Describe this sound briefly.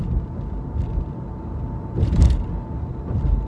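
Moving car heard from inside the cabin: a steady low rumble of tyres and engine at road speed, with a faint steady whine.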